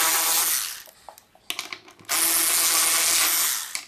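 Cordless power drill driving in a pinball machine's leg bolts, its motor whining at a steady pitch. It stops about a second in and runs again for about a second and a half.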